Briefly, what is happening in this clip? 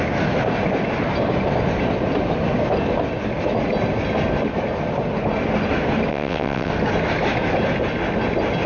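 Puffing Billy's NA class narrow-gauge steam locomotive 14A and its carriages passing over a level crossing, the wheels clicking over the rail joints. The crossing's warning bells keep ringing after the last carriage has gone.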